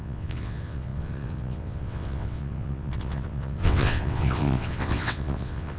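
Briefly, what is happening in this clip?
Range Rover L405 power driver's seat being lowered back onto its floor mounts by hand: a few light knocks and clicks.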